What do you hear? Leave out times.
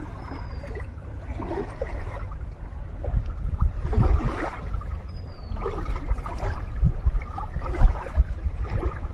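River water lapping and trickling against the rocks at the water's edge, with scattered small splashes.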